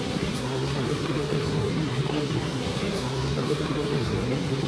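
A motor vehicle engine running steadily at idle, a low drone that wavers slightly in pitch, over street traffic noise.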